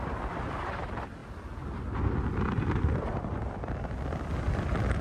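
Steady road and wind noise of a moving car, with wind buffeting the microphone.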